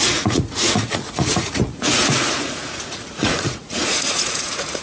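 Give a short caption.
Fingers pressing and kneading crunchy slime with a dried, crusty top: the crust cracks and the slime crackles and pops in quick, uneven clicks.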